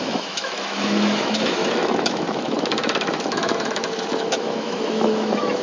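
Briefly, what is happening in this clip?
Electric arc welding on a truck axle shaft: a steady crackling hiss from the arc, with scattered sharp pops.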